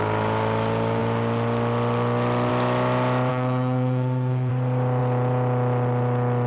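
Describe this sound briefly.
Ford 2.0 Zetec four-cylinder engine of an MG Midget heard from the open cockpit, pulling hard on track.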